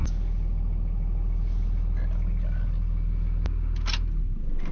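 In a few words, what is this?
pickup truck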